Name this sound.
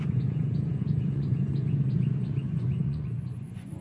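bird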